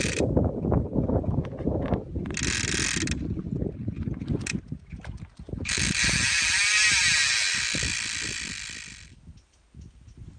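Salmon fly reel's click-and-pawl ratchet clicking rapidly as line is pulled off by a running fish. Three times it rises to a high buzz as the line goes out faster, the last and longest near the end before it fades away.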